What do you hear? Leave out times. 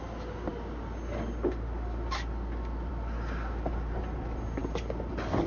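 Osaka Metro 66 series subway train running, heard from inside the car.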